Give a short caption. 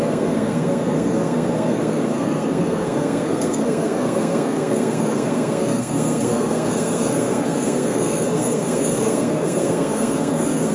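Propane forge burner running with a loud, steady rushing noise.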